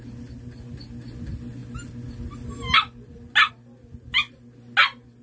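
Siberian husky puppy giving five short, high barks, spaced about half a second to a second apart, starting about three seconds in. The five barks are its trained answer for a black card.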